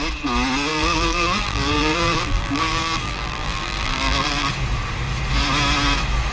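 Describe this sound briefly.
Enduro motorcycle engine heard from on the bike, revving up and dropping back again and again through gear changes and throttle.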